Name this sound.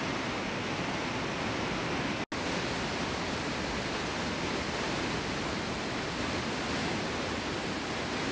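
waterfall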